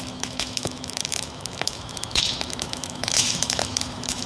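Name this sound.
crackling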